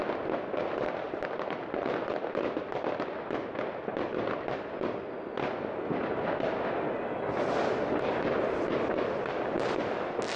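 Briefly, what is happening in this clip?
Rockets and firecrackers set off all across a town, heard from a distance: a dense, unbroken run of bangs and pops, near and far, over a steady background crackle.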